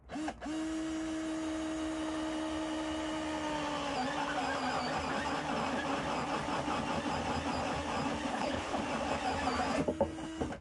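18 V cordless drill with a 25 mm spade wood bit boring a hole through a blue plastic barrel. After a brief blip the motor runs up to a steady whine about half a second in. About three and a half seconds in it drops in pitch and turns rougher as the bit cuts into the plastic under load, then it stops sharply about a second before the end.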